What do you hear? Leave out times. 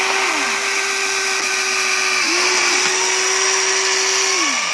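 Small electric motors of a Huina radio-controlled model excavator whining as its boom, arm and bucket work through the dirt. The pitch drops and recovers with each move, with a steady lower hum between moves.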